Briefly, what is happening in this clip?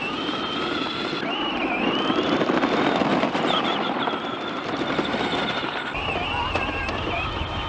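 Battery-powered ride-on toy tractors driving over dirt and dry grass: a steady, wavering electric gear-motor whine over the rattle of plastic wheels.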